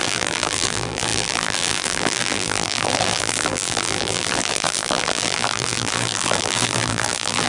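Newspaper wrapping crinkling and rustling in irregular crackles as hands pull it off a potted orchid, with bits of paper tearing.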